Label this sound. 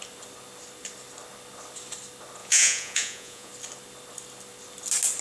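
plastic lure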